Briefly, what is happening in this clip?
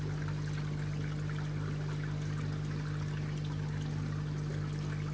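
Water splashing and trickling steadily into a garden koi pond, with a steady low electrical hum underneath.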